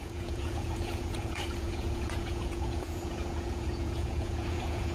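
Steady low rumble with a faint continuous hum, broken by two short clicks about a second and a half and two seconds in.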